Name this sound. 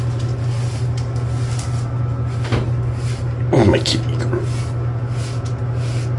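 brushing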